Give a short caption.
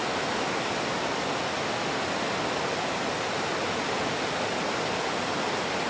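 Middle McCloud Falls, a wide waterfall pouring over a rock ledge into its pool.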